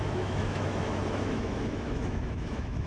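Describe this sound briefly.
DB class 601 TEE diesel-hydraulic multiple unit passing close by, its wheels running over the rails and its engines droning.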